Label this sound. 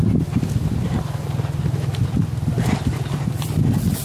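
horse hooves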